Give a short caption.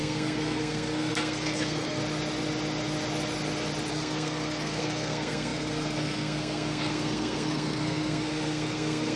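Battered fish pieces frying in hot oil in a pan, a steady sizzle, under a constant low motor hum.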